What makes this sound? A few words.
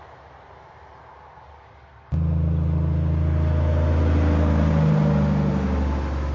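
truck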